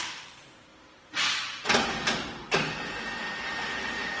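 Air-operated block clamp working on concrete hollow blocks. An air hiss fades away, and a short hiss comes about one and a half seconds in. Then three sharp clanks, the last a heavier thud, as the clamp's jaws close on the blocks, followed by a thin steady whistle.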